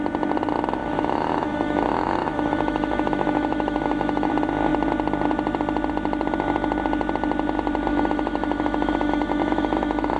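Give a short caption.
Engine of a large radio-controlled Pitts Special biplane model running steadily on the ground.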